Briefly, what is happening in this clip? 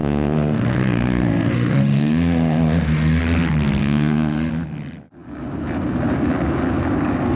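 Race quad engine revving up and down as it is ridden through dirt-track corners, its pitch rising and falling with each throttle change.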